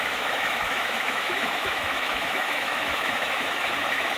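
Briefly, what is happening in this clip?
Shallow rocky mountain stream running over stones and small cascades, a steady even rush of water.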